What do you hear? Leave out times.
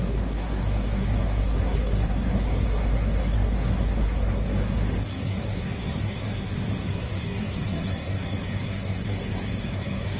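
Steady mechanical drone of nearby air-conditioning outdoor units running, with a steady low hum.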